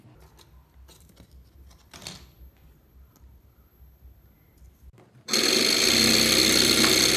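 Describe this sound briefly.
Homemade scroll saw, its spiral blade driven by a 775 12 V DC motor, running and cutting wood. A steady high whine with the rasp of the cut.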